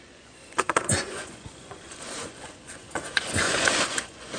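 Transmission pan on a 1993 Chevy K3500 being worked loose from below: a few sharp metal clicks about a second in, then a hissing splatter as transmission fluid spills from the tipped pan, with more clicks.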